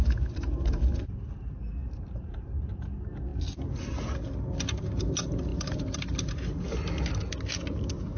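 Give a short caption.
Hand tools clinking and scraping on metal engine parts as the fuel lines and rail fittings are tightened down: many sharp, irregular clinks over steady low background noise.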